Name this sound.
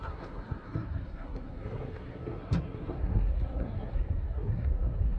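wind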